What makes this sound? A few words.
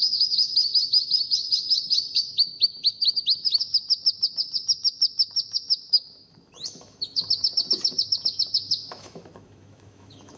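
duckling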